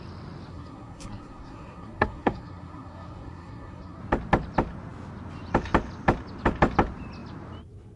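Knocking on a wooden door by a cat's paws: two knocks about two seconds in, then three quick rounds of about three knocks each.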